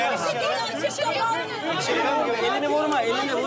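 Several people talking over each other in agitated, overlapping chatter.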